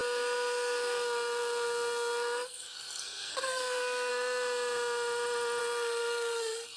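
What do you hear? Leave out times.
Cordless drill boring holes into brick.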